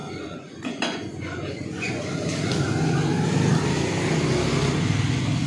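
A butcher's cleaver chops once into the wooden chopping block about half a second in, with a couple of lighter knocks after it. A steady low mechanical hum then rises and holds.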